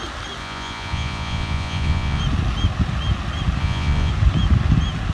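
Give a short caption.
Wind buffeting the microphone over a steady rush of water from lake fountains.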